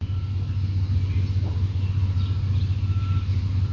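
Truck engine idling, a steady low rumble, with a faint short high beep repeating a little under once a second from about halfway in.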